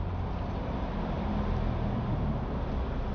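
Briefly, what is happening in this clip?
A Tesla Model S electric car rolling over cobblestones in a vaulted stone passage, a steady low tyre rumble with no engine note.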